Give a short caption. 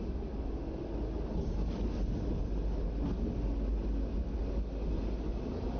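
Hong Kong double-decker electric tram running along street track, heard from inside: a steady rumble of wheels and running gear with clicks over the rail joints.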